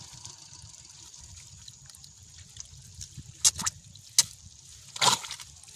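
Four short wet drips or squelches in shallow mud: three sharp ones close together past the middle and a slightly longer one near the end. Faint low background rumble throughout.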